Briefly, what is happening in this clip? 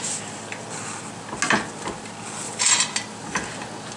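Irregular light clicks, knocks and clinks of hard parts being handled and set against each other as a mounting plate is fitted onto a radar mount.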